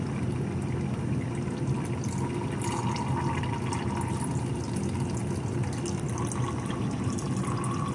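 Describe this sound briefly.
Warm engine oil running in a thin, steady stream from the partly loosened drain plug of a Cummins ISX oil pan into a plastic cup, filling it.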